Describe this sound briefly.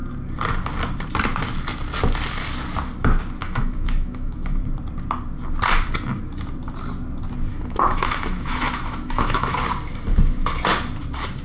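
Trading card pack wrappers being torn open and crinkled, with cards handled and set down.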